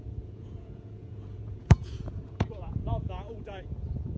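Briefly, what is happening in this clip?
A football kicked hard.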